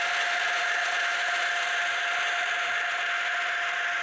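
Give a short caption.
Piko H0-scale BR 130 model diesel locomotive running past close by: a steady whir with a high whining tone.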